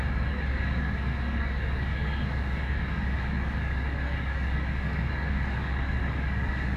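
Steady low engine rumble with a faint, even high whine over it.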